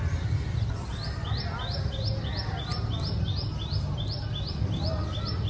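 A bird repeating a short, high call over and over, about three times a second, starting about a second in, over a steady low rumble.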